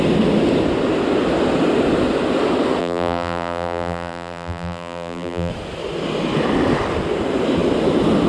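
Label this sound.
surf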